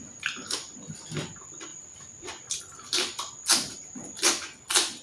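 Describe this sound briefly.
A person eating close to the microphone.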